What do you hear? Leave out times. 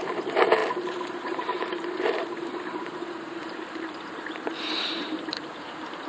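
Diesel exhaust fluid pouring steadily from an upended plastic jug through its spout into a BMW 335d's DEF tank, the tank still taking fluid. A few light clicks break through.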